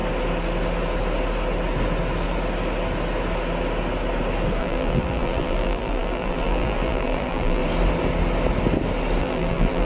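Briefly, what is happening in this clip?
Neuenhauser 3F tracked star screen running under load while a wheel loader feeds its hopper: a steady, even machinery drone with a constant hum.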